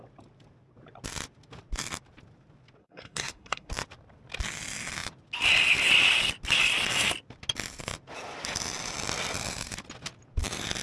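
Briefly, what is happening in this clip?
Steel parts knocking and clanking as they are handled on a steel workbench.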